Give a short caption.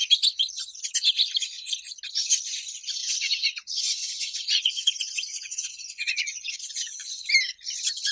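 Eurasian jay nestlings begging while a parent feeds them at the nest.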